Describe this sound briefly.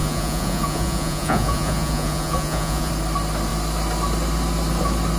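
Komatsu D85EX crawler dozer's six-cylinder diesel engine running.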